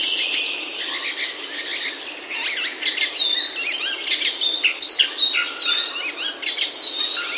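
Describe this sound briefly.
A dense chorus of small songbirds: many overlapping quick chirps, trills and whistled notes, steady throughout with no pause.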